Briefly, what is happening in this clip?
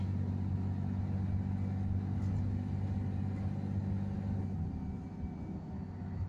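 Scania N113DRB double-deck bus's rear-mounted six-cylinder diesel engine and road rumble heard from inside the passenger saloon as the bus cruises steadily.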